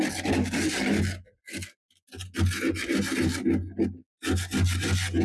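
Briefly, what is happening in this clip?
Frost and ice being scraped off the inside wall of a chest freezer during defrosting, in three long rasping stretches with short pauses between them.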